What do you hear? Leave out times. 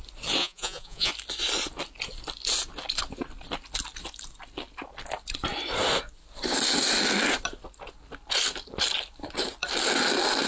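Close-miked eating: crunchy bites and chewing of a crisp pan-fried coriander and zucchini pancake, broken by several long, loud slurps of noodles from a bowl of soup.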